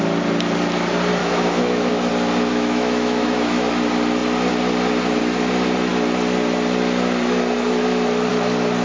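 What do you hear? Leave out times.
Kawasaki Ninja ZX-6R's 636 cc inline-four idling steadily through an aftermarket M4 slip-on exhaust, just after being started.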